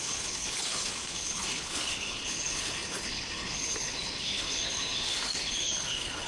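Rainforest ambience: a steady hiss with thin, high whistled calls of forest animals coming and going, and a few brief rustles of leafy branches.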